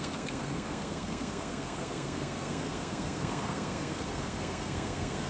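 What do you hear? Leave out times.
Diesel engine of a truck-mounted crane running steadily, a low hum under a continuous rushing noise, with a few faint clicks.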